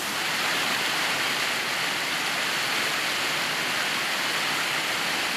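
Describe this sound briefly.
Rushing water of a small waterfall on a woodland brook.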